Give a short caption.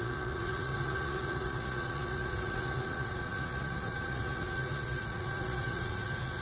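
Solid carbide end mill milling 4140 steel in a CNC machining center: a steady high cutting whine and hiss over the hum of the spindle, unbroken throughout.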